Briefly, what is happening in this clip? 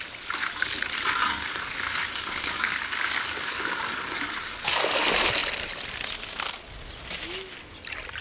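Water splashing and trickling in a large metal basin full of fish as they are stirred and washed.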